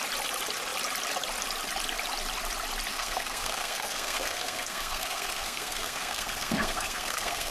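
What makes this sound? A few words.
aquarium water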